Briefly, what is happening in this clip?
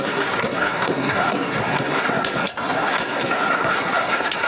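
Hand hammer striking red-hot iron on an anvil, many sharp blows at an uneven pace, as horseshoe nails are forged. A steady high hum runs underneath.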